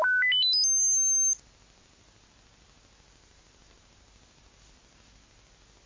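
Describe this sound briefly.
Test tones from a Pioneer CT-939 cassette deck's line output during measurement: a steady mid-pitched pure tone.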